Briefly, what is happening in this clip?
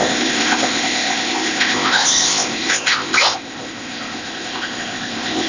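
Corded electric drill driving screws through a seat into a steel-pipe chair frame, the motor running with short squeals and clicks as the screws bite.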